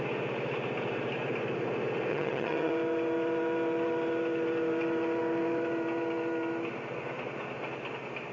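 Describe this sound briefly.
A train running with a steady rumble, its horn sounding two long chord blasts.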